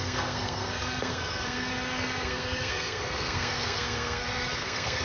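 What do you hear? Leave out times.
Steady, even drone of a distant RC powered paraglider's motor and propeller, holding a constant pitch at cruise throttle.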